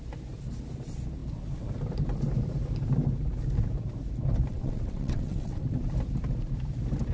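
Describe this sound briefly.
A car driving, heard from inside the cabin.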